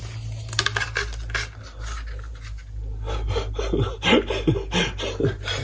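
Clear plastic packaging being handled and pulled off a small 1/24-scale RC crawler truck: scattered clicks, scratches and rubbing, with a few short squeaks about three and a half to four and a half seconds in, over a steady low hum.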